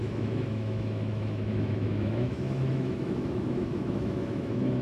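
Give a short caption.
Peugeot 308 GTi's 1.6-litre turbocharged four-cylinder heard at the exhaust tailpipe under way: the engine note climbs in pitch as it pulls through the revs, drops away sharply when the throttle is lifted, and climbs again.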